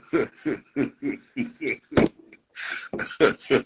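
A person laughing in a quick run of short bursts, with a sharp knock about two seconds in.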